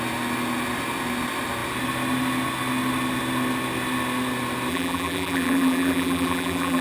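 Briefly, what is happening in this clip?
Onboard sound of a Great Planes Piper J3 Cub RC model plane's motor and propeller running at a steady cruise.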